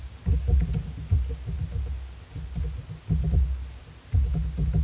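Typing on a computer keyboard: short runs of dull key taps, about four runs with brief pauses between them.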